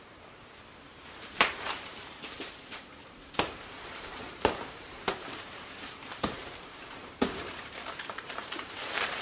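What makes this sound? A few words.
tree branches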